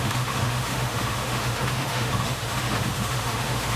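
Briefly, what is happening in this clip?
Massey Ferguson 397 tractor engine running steadily under load while it drives a rotary tiller.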